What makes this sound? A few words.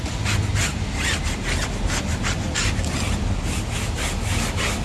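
sponge scrubbing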